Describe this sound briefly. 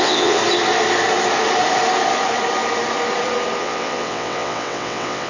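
Keihan electric commuter train running along the station platform.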